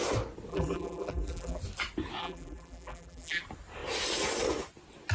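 A person slurping instant ramen noodles off chopsticks, two long slurps about four seconds apart, with small mouth and utensil clicks between them. Near the end come a few sharp knocks of wooden chopsticks being set down on a wooden tray.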